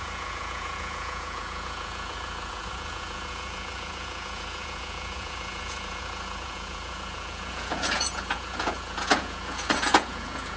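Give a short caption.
Flatbed tow truck's engine idling steadily with a low rumble.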